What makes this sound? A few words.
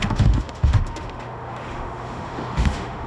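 thumps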